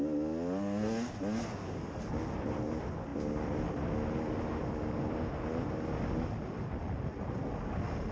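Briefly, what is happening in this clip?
Beta RR 300 two-stroke enduro bike engine revving up and down as it is ridden along a trail.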